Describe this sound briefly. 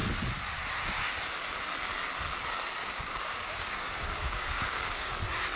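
A glove scraping along the asphalt at speed.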